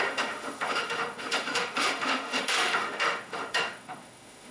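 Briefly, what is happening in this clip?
Threaded rod being screwed by hand into the corner of a glass terrarium base: irregular scraping clicks and small knocks.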